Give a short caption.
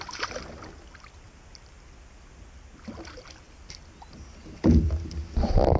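A hooked smallmouth bass being brought in alongside a kayak: faint splashes.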